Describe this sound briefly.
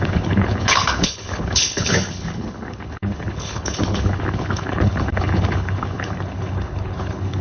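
Soy-sauce braising liquid simmering and bubbling around pork belly in a frying pan.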